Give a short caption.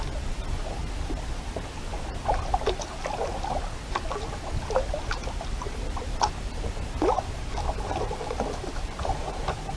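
Choppy water lapping and slapping against the hull of a small Gheenoe skiff, with irregular splashy knocks and gurgles over a steady low rumble.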